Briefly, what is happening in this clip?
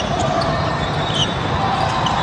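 Basketball being dribbled on a gym floor during play, amid short high squeaks and a steady murmur of voices in the hall.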